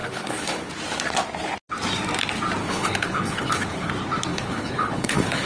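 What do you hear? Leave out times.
Handling noises from a fibre-optic patch cord and an optical power meter.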